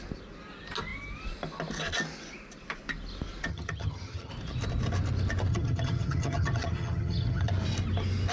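Scattered light clicks, taps and rubbing of hands handling a metal awning bracket on a van's roof rail, with a low rumble coming in about halfway through.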